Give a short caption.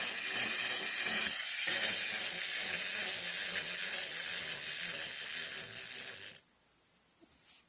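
Small plastic wind-up walking toy.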